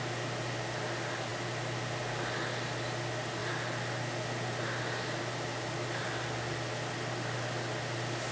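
Steady background hum and hiss of room tone, with no distinct event; a couple of faint clicks come near the end.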